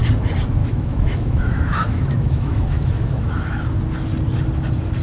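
Bird calls and clicking from a wading-bird nesting colony: a few short, harsh calls about two seconds apart, with a quick run of clicks near the start. A steady low rumble lies underneath.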